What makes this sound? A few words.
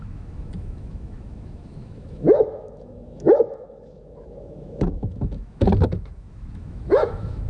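dog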